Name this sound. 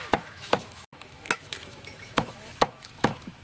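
cleaver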